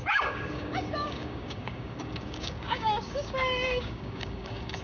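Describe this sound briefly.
A dog barking.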